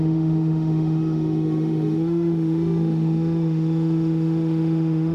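Second-generation Dodge Ram pickup's Cummins diesel engine held at full throttle while pulling a weight-transfer sled: a loud, steady engine note that rises slightly about halfway through and drops off suddenly near the end.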